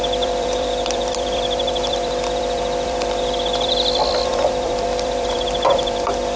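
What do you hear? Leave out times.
Night insects trilling.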